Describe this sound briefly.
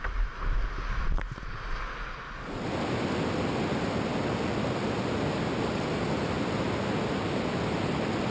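Whitewater of a river rapid rushing in a steady, loud roar.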